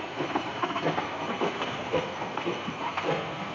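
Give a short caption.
Two-foot narrow-gauge freight cars rolling slowly past: a gravel-loaded flatcar and wooden boxcars, their wheels clicking and clanking irregularly over the rail joints under a steady rumble.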